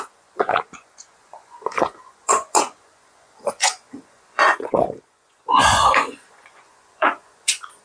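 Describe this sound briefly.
A person eating close to the microphone.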